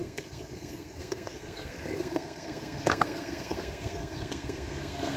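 Skateboard wheels rolling over concrete, with a single sharp clack about three seconds in.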